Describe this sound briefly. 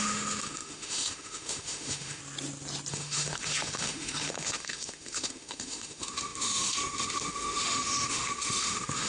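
A Staffordshire bull terrier chewing pieces of apple, a faint run of crisp crunches and clicks.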